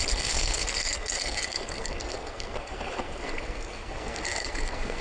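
Surf washing against jetty rocks with wind rumbling on the microphone. Bursts of quick clicking and rattling come in the first second and again near the end, as the hooked blue runner shakes on the topwater plug.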